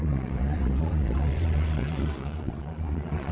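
Steady low hum of an idling vehicle engine under the chatter of a crowd of people.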